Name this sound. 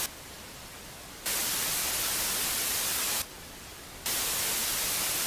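TV static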